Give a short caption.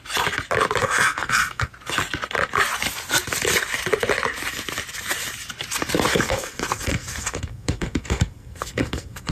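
Fingernails tapping and scratching on a cardboard NYX mascara box and its plastic mascara tube, close up: rapid, uneven runs of light taps with brief pauses.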